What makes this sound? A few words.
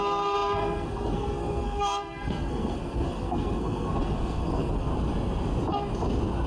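train horn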